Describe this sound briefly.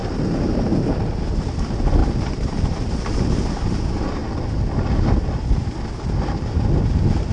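Wind rushing over the microphone of a pole-held action camera while skiing downhill, a steady, low buffeting noise mixed with the hiss of skis sliding on snow.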